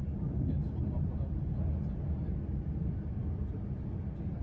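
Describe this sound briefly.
Steady low rumble of a moving electric train heard from inside the carriage.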